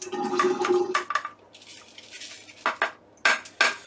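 Rinsed rice and water tipped into a strainer with a short rush, then five sharp clatters as the strainer and bowl knock against the sink, the loudest two near the end.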